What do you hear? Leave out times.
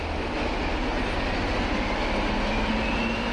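ČD class 754 diesel locomotive working under power as it pulls a passenger train.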